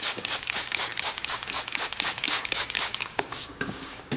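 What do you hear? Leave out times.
Leather sole edge being trimmed on an edge-trimming machine: a steady rasping scrape of the cutter on leather.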